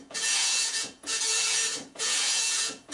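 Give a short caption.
Dot-matrix printer printing a graphic.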